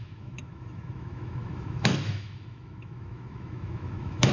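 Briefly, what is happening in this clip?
Hammer blows on a steel punch, driving a bearing race into a tractor's front planetary hub.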